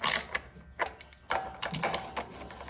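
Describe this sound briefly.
Scattered small clicks and taps of hands working a rubber fuel line and its clamp onto a small-engine carburetor.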